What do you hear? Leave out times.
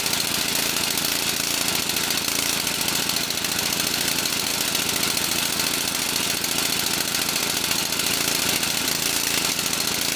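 Honda GC160 single-cylinder 5 hp engine on a rototiller, just pull-started and running at a steady speed with an even firing beat. This engine stalls out after half a minute or so; here it is still running smoothly.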